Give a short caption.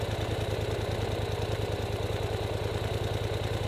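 Polaris Sportsman 850 XP ATV's parallel-twin engine idling steadily while the machine stands still, heard from a camera on its rack.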